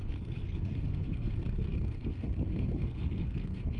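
Small fishing boat's engine running steadily, a low rumble, with wind on the microphone.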